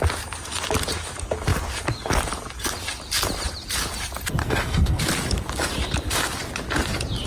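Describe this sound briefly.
Footsteps crunching through dry fallen leaves on a forest trail, an uneven run of steps.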